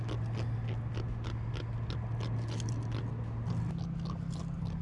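Irregular clicking and scraping as a freshly caught jack is unhooked from a hard-plastic minnow lure, over a steady low drone that steps up in pitch about two-thirds of the way through.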